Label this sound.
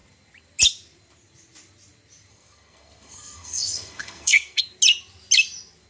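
songbird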